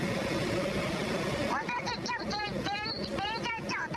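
Voice-disguised, pitch-shifted speech from a recorded phone call. A steady rushing background noise fills the first second and a half, then quick, high-pitched altered speech comes in from about two seconds on.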